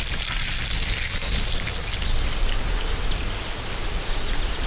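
Water pouring steadily from a plastic watering can onto dry soil.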